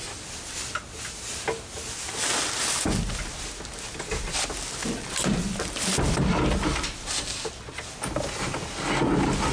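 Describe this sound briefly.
Irregular knocks, scrapes and rustling of hands working a doghouse heater into place against a wooden wall.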